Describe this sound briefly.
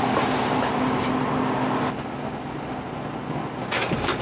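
Cardboard donut box being handled and opened by hand.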